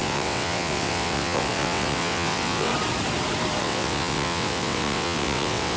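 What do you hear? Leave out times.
Rushing water of a rocky mountain stream tumbling over boulders and small cascades, a steady, even rush.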